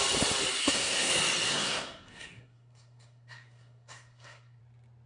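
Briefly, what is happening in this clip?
Handheld angle grinder with a cut-off wheel cutting through a steel knife blank, a steady loud grinding.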